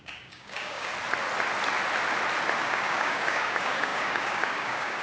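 An audience applauding: a few scattered claps, then full applause from about a second in, holding steady and easing slightly near the end.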